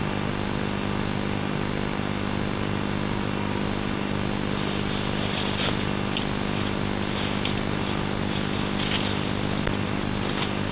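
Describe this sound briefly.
Steady electrical hum and hiss from a night-vision garden camera.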